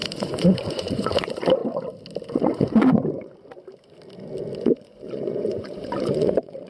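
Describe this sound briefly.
Muffled gurgling and sloshing of water heard by a camera held underwater, swelling and fading unevenly with the swimmer's movement, with a few brief knocks.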